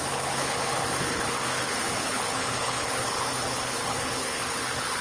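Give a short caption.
Electric Ikarus Eco 8 RC helicopter flying: a steady motor-and-gear whine with rotor noise, its pitch drifting slightly as the pilot holds it in place. Strong gusty wind buffets the microphone with low rumbling.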